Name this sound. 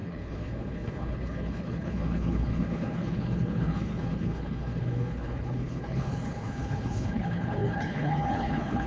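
passenger train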